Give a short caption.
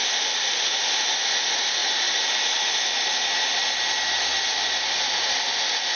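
Revlon hand-held hair dryer running steadily, blowing hot air.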